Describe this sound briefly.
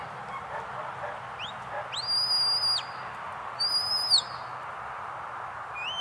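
Shepherd's whistle commands to a working sheepdog.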